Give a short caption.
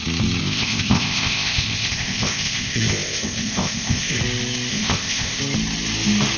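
Vegetables (onion, bell peppers, potatoes, carrots, broccoli) sizzling as they fry in a nonstick pan, with frequent clicks and scrapes of stirring.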